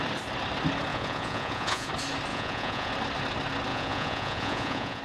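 Scania S520's 16-litre V8 diesel running steadily at low revs, with two short hisses about one and a half seconds in.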